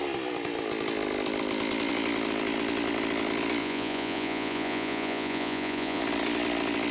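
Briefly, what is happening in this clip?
A new G388 two-stroke chainsaw, still being broken in on a rich oil-gas mix, finishes a cut through a log at full throttle.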